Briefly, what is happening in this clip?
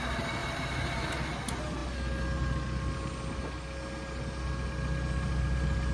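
Ford F450's Power Stroke turbo-diesel idling steadily while the truck-mounted Auto Crane whines in several stretches as it is run from a handheld control box.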